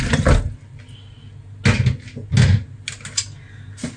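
Plastic colander and bowl knocking and clattering together as raw chicken fillets are tipped from the colander into the bowl. There is a burst of clatter at the start, two sharp knocks about two seconds in, and lighter clicks after.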